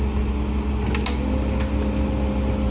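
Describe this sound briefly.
Diesel engines of a Cat 308 mini excavator and a Cat 299 tracked skid steer running steadily.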